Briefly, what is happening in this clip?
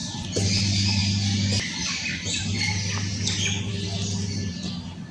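Birds chirping and twittering, many short high calls. A low steady hum comes and goes beneath them.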